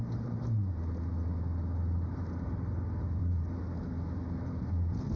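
Car engine and exhaust running while driving, heard from inside the cabin. A steady low engine note breaks up less than a second in and turns into a rougher, uneven low rumble.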